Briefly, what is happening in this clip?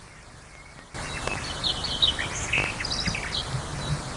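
Small birds chirping in short bursts of quick high notes over a steady background hiss.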